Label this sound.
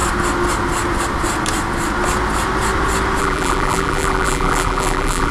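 camera lens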